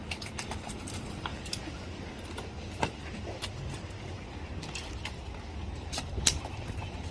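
A landed mullet flopping on concrete: irregular slaps and taps, the loudest about three seconds in and again about six and a half seconds in, over a steady low rumble.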